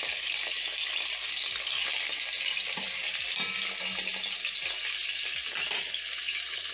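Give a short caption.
Beef short ribs searing in hot cooking oil over high heat in a heavy-bottomed pot.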